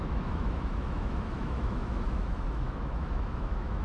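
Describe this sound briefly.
Steady low rumble of distant city traffic.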